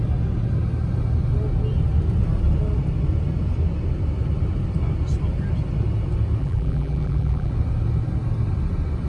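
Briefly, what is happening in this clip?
Steady low rumble of a car's engine and tyres heard from inside the cabin while driving.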